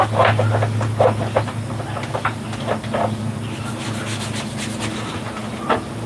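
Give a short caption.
Paintbrush strokes on a camper's wall panel: short, scratchy brushing and dabbing.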